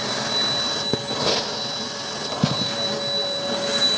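Vacuum cleaner running steadily with a high whine, its nozzle sucking dust and debris out of a window frame's track.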